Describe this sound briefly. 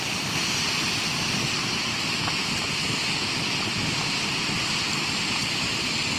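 Canister gas stove burner running with a steady, even hiss.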